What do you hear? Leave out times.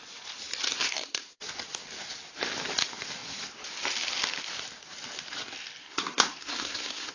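Packaging being unwrapped by hand: continuous crinkling and rustling of the white wrapping around small plastic ball-bearing puzzle games, with a few sharper crackles.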